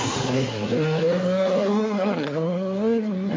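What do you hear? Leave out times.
Škoda Fabia Rally2 Evo rally car's turbocharged four-cylinder engine revving hard on a gravel stage, its pitch climbing and dropping again and again through gear changes and lifts. A hiss of tyres on loose gravel comes and goes over the engine.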